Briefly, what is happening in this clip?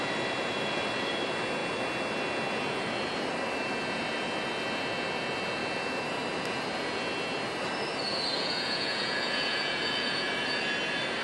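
Trenitalia E464 electric locomotive at the rear of a regional train rolling in and coming to a stop, with high steady squealing of wheels and brakes over the running noise.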